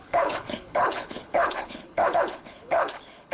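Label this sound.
dog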